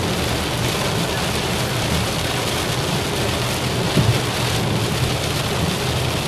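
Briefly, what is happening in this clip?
Heavy rain hitting a moving car's windshield and roof, a dense steady hiss, mixed with the noise of tyres on the wet highway.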